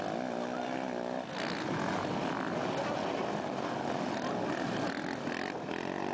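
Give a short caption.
A pack of off-road quad bikes and motocross bikes revving hard as they climb a sand dune, many engines overlapping, their pitches rising and falling as the throttles open and close.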